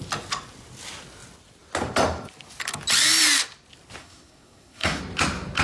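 Metal tool clinks and knocks around a connecting rod held in a rod vise, with a short whir from a handheld power driver about two and a half seconds in, its pitch rising and then falling as it spins up and stops. More clatter follows near the end.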